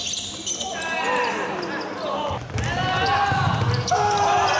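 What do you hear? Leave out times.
Live basketball game sounds in a large gym: a basketball bouncing on the hardwood floor, shoes squeaking, and players and spectators calling out, all echoing around the hall.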